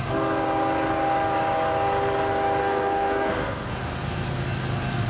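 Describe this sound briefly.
Approaching diesel freight train led by a CSX GE ES44AC GEVO locomotive, its steady low rumble slowly growing louder.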